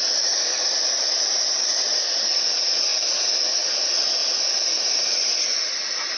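Handheld gas torch burning with a steady hiss as its flame is played over heat-shrink tubing on a soldered wire joint to shrink it.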